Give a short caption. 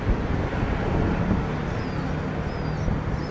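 Helicopter passing overhead.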